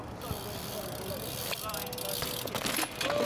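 BMX bike tyres rolling on concrete, growing louder as the rider comes in, then a bail: a cluster of knocks and clatters as bike and rider hit the ground about two and a half seconds in. A voice cries out near the end.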